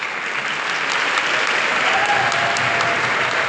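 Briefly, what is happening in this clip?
Concert-hall audience applauding.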